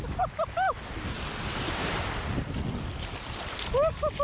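Small surf washing on the sand and wind buffeting the action camera's microphone, while a hooked fish splashes at the surface. In the first second, and again about four seconds in, there is a quick series of short calls that rise and fall in pitch.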